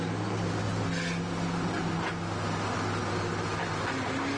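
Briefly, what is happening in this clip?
Engine of a light-truck class race pickup heard from inside the cab, running hard around the oval, its pitch rising and falling as it revs through the turns. Frequent short clatters and rattles sound over it.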